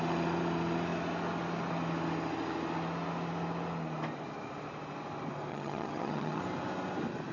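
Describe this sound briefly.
Diesel engines of New Holland tractors working hard under load as the TM155 tows the mud-stuck G210, the engine note stepping up and down in pitch several times.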